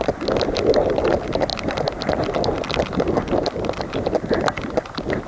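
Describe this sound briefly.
Running footsteps slapping and splashing on wet pavement in the rain, with a steady rhythm of footfalls. Raindrops tick on the camera and wind buffets the microphone.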